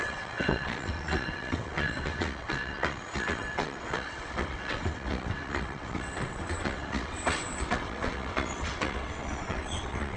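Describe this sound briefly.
GO Transit bilevel commuter train running into the station past the platform, its wheels rumbling and clacking over the rails.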